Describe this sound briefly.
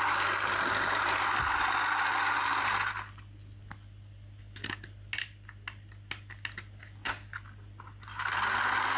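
Clicks and knocks of hard plastic being handled around a toy sewing machine's battery compartment.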